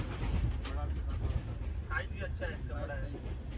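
Passenger train coach running along the track, a steady low rumble, with a few sharp clicks about a second in.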